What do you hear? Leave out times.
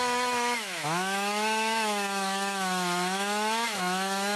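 Two-stroke chainsaw idling with a couple of quick throttle blips.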